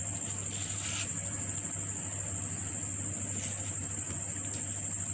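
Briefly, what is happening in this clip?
A steady, high-pitched cricket trill runs throughout, over a low steady hum. A few soft scrapes of a blade working through mango flesh come through faintly.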